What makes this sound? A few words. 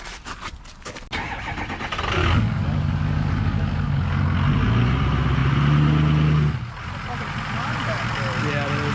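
diesel truck engine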